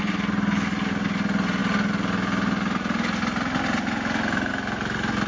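Small engine of a ride-on miniature railway locomotive running steadily at low revs, with an even pulsing hum.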